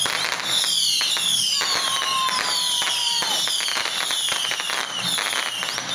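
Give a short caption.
Strings of firecrackers going off nonstop in a dense, continuous crackle, with high falling whistles repeating above the bangs.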